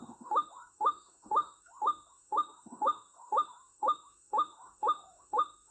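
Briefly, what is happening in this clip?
White-breasted waterhen (ruak-ruak) calling.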